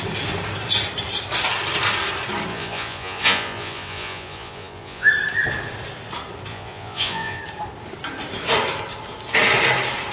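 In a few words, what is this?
sheep yard gates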